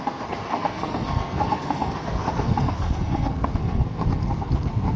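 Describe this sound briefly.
Indian Railways WAP-4 electric locomotive and its passenger coaches passing, the coach wheels clicking rhythmically over rail joints over a steady rolling rumble.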